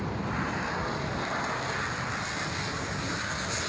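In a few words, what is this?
jet engine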